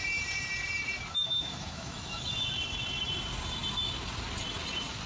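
Busy road traffic of motorcycles, scooters and cars, with vehicle horns honking again and again over a steady engine rumble. One long horn blast comes at the start, followed by shorter toots.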